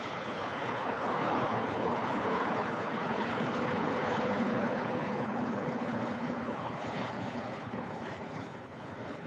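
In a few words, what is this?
jet engine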